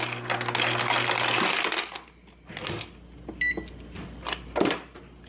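Refrigerator door ice dispenser running: a motor hum with ice cubes clattering into a plastic cup, both stopping about one and a half seconds in. After that come a few loose knocks, a short beep, and one sharp knock about four and a half seconds in.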